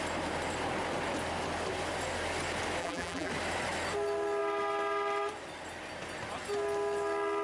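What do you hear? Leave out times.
Small-gauge passenger train running, its wheels rumbling on the rails, while the locomotive sounds its whistle in the grade-crossing pattern.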